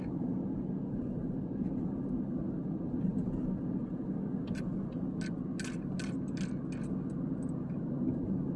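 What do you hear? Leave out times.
Steady road and engine noise heard inside a moving vehicle's cab.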